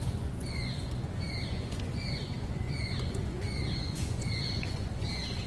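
A bird calls a short, high, falling note over and over, about twice a second, over a steady low rumble of outdoor background noise.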